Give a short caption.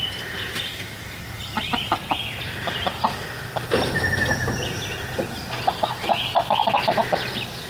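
Chickens clucking quietly as they forage, in two bouts of quick clucks.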